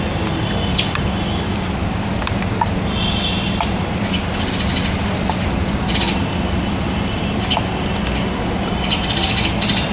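Scattered short bird chirps and a few harsher buzzy calls, the sharpest chirp about four seconds in, over a steady low hum.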